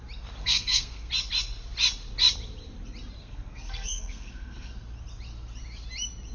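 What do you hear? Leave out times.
Rainbow lorikeets calling in a tree.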